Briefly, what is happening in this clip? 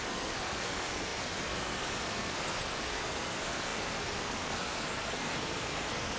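Loud, steady hiss of static with no change in it: the empty audio channel of a 5.8 GHz analog FPV video feed as recorded at the receiver.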